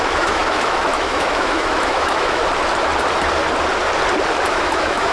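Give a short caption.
Shallow river running over rocks in small rapids: a steady, even rush of flowing water.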